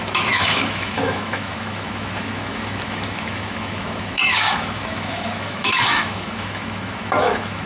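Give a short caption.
A metal spatula stirs and scrapes chicken offal around a wide metal wok, making about a dozen sharp scrapes at uneven intervals over a steady sizzle. The braising liquid is being cooked down until nearly dry.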